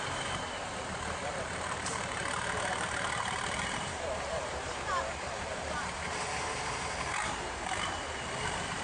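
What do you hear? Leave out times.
Off-road 4x4's engine revving up and down under load as it crawls over rocks.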